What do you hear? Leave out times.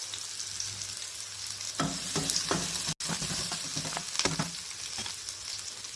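Diced capsicum and chopped garlic sizzling in hot oil in a frying pan over a high flame, with the scrape and clack of a few stirring strokes against the pan.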